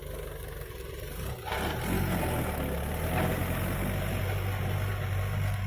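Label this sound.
tractor engine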